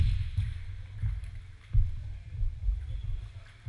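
Table tennis rally: sharp clicks of the celluloid-type ball off bats and table over a low, uneven rumble with heavier thumps near the start and about two seconds in. The rally ends partway through.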